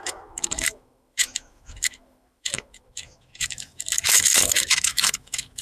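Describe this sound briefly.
Gloved hands patting and scraping loose, dry soil: irregular bursts of crackling scratches and crunches.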